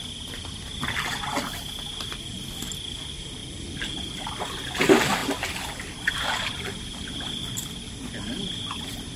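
A hooked patin (shark catfish) splashing at the surface by the bank as it is landed, in a few short bursts, the biggest about four and a half seconds in. Crickets chirp steadily behind.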